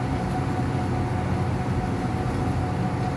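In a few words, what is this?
machine hum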